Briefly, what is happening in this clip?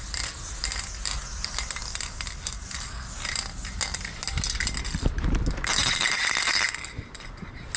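Aerosol spray paint can hissing in short bursts.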